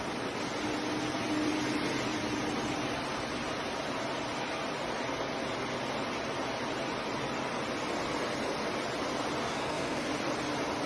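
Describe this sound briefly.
Blue air-mover blowers running steadily during a bed bug heat treatment.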